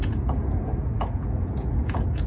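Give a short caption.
Scattered small clicks and taps of hand work on the mower's starter mounting, over a steady low rumble, with a few faint bird chirps.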